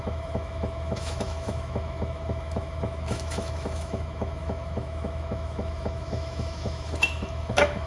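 Steady low hum with a fast, even throbbing, with a few short crinkles from a small plastic bag of salt being handled.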